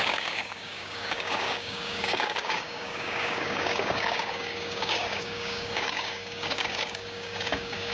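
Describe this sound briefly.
Numatic Henry International vacuum cleaner running with a steady motor whine while its floor tool is pushed over concrete paving slabs, with many small crackles and clicks as grit is picked up.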